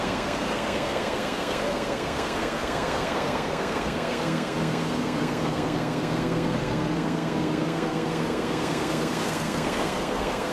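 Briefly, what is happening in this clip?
Steady rush of waves and boat wakes, with the hum of passing outboard-powered boats.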